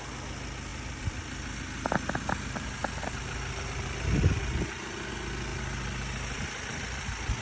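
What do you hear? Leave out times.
Ford Transit 2.0-litre four-cylinder diesel idling steadily.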